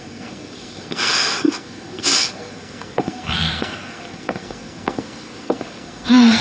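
A person's sharp breaths and sniffs, with a few sharp clicks and a low thump between them. Near the end comes a short, louder voiced gasp.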